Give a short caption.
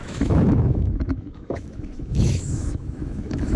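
Rumbling handling and wind noise with scattered knocks on a small fishing boat while a fish is netted.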